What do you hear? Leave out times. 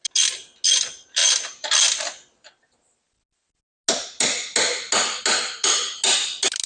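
Socket ratchet clicking in short back-and-forth strokes while loosening an engine-mount nut: five slower strokes, a pause.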